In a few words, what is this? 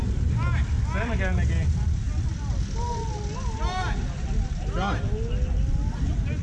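voices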